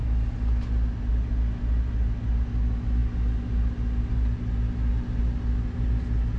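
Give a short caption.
Engine running steadily at constant speed: a low hum with an even, fast throb.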